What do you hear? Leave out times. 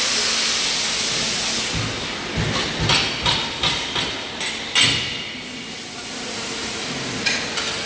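Steady, crackling hiss of welding on a fire truck body's steel superstructure frame.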